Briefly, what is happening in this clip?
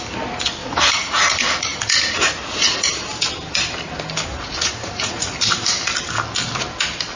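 Close-up mouth sounds of someone chewing and biting braised pork belly and rice, with many short wet clicks and crackles, and chopsticks now and then tapping against a ceramic bowl.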